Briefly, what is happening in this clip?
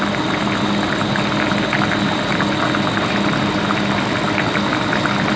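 Rice boiling vigorously in its spiced water in an open pan: a steady bubbling with many small pops, the stage before the water is absorbed and the pot is covered to steam.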